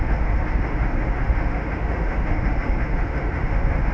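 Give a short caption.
Steady mechanical background noise, heavy in the low range, with a faint steady hum over it.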